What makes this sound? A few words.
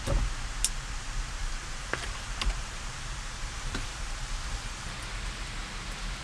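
kitchen utensils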